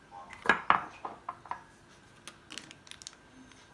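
Metal tongs clinking against a ceramic dish: two loud clinks about a second in, then a string of lighter clicks and taps.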